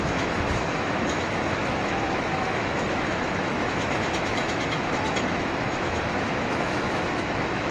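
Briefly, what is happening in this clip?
Steady background noise, with faint light scratches of a pencil drawing on paper now and then.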